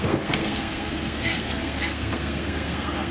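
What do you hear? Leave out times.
Komatsu PC130F-7 crawler excavator's diesel engine running steadily, its pitch shifting slightly, while the steel tracks clank as the machine travels and turns.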